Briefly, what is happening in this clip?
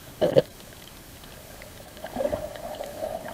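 Underwater reef ambience heard through a camera housing.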